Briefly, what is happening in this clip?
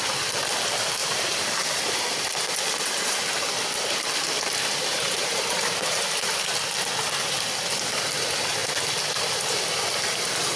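Steady light rain falling on forest foliage: an even hiss with scattered drops ticking.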